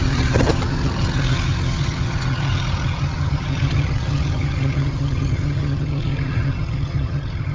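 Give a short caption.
Nissan Titan pickup driving, its V8 and road noise heard from inside the cab as a steady low drone.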